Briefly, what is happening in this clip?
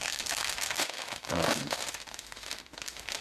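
Plastic bag crinkling as hands handle and open it around an anti-static wrist strap.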